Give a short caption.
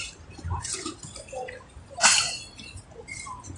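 Sounds of a basketball game on an outdoor hard court: sneakers squeaking and scuffing as players cut and jump, with the odd knock of the ball. Several short, sharp squeaks come at irregular moments.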